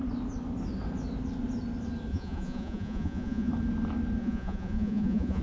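A bird calling: a quick run of short, high whistled notes, each falling in pitch, about three a second, dying out about halfway through. Underneath is a steady low hum.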